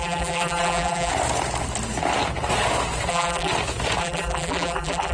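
Peanuts and their papery husks rustling and rattling as they are shaken and sifted in a woven bamboo tray to winnow the shells off. The rattling is irregular, with a few sharper clicks about four and a half seconds in.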